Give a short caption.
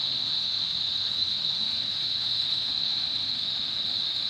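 Steady high-pitched insect drone over a low hiss, likely flowing water.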